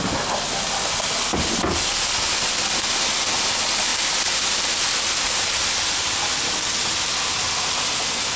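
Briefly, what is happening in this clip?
Vegetables sizzling in a frying pan on a gas stove, a steady hiss.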